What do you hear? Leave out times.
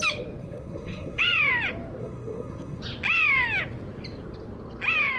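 Common buzzard calls from adult and young birds. First comes a series of about seven mewing calls, each falling in pitch.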